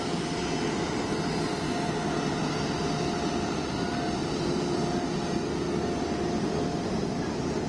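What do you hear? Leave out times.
Jet engines of a taxiing Airbus A330 airliner running at low taxi power: a loud, steady rushing noise with a faint steady whine through it.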